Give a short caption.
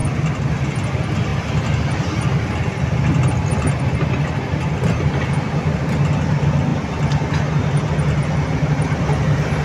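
Truck engine running steadily at cruising speed, a low drone under road and tyre noise.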